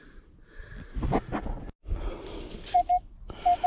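Minelab Equinox metal detector sounding short, repeated beeps of one steady mid-pitched tone in the last second, signalling a buried metal target that reads 26. Brief rustling and handling noise comes about a second in.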